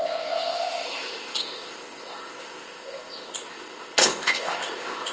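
A subway train of R160 cars standing at the platform: a steady tone from the train cuts off about half a second in. About three and a half seconds in there is a sharp clunk and a few smaller clicks as the sliding doors open.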